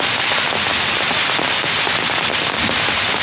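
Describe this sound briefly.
Steady rain falling on foliage.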